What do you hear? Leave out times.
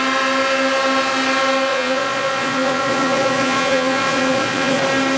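Sawmill machinery running: a steady mechanical hum with several overtones and a slight regular pulsing, over a general machine noise.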